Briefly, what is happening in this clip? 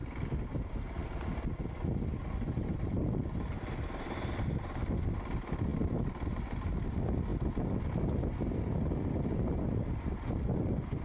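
A vehicle running along a dirt trail: engine and road noise mixed with wind buffeting the microphone, holding steady.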